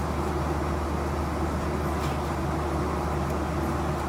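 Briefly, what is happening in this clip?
Steady cabin noise inside a Boeing 737-800 in flight: a deep, even drone from its CFM56-7B engines and the rush of air past the fuselage, with a few faint ticks.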